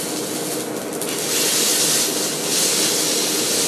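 Okonomiyaki frying on a teppan griddle: a steady sizzle that grows louder and hissier about one and a half seconds in, over a low steady hum.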